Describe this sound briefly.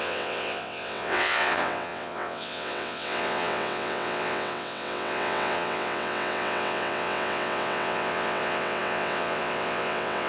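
Scroll saw running and cutting through 1-inch-thick wood with a new, sharp blade, a steady mechanical buzz of the reciprocating blade.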